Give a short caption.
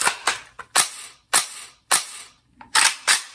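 Sharp metallic clicks and clacks of rifles being handled, an AR-style rifle and an AK-pattern firearm worked by hand.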